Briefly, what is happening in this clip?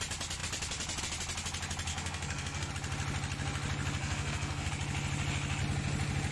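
Band sawmill running and sawing lengthwise through a teak log.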